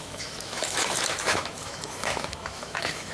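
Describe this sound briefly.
Spoon stirring a wet, chunky raw shrimp, egg and vegetable mixture in a plastic bowl: irregular squelching and scraping with the spoon clicking against the bowl now and then.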